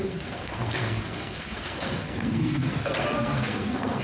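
Soft rustles of a conductor's paper score pages being handled and leafed through, with a few brief paper crackles, over faint low murmuring voices.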